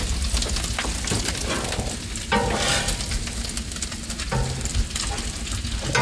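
Bacon sizzling and spattering in its grease on a hot Blackstone flat-top griddle: a steady crackle of small pops, broken by a few sharper knocks, the loudest near the end.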